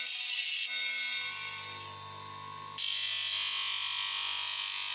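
Steel plate being worked with workshop tools to make a flange: a harsh scraping, rasping noise. About one and a half seconds in, a steady motor hum comes in and runs on under the loud harsh noise.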